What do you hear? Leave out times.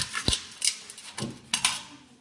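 Small kitchen knife cutting oranges in half on a stainless-steel plate.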